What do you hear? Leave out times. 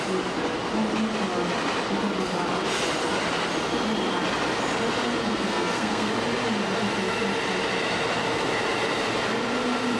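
JR West commuter electric train pulling in along the platform, its wheels and motors running by steadily.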